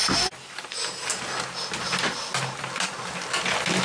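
A Lego toy train running on plastic track: the small electric motor's steady low hum with scattered clicks. A brief loud rustle at the very start is the loudest sound.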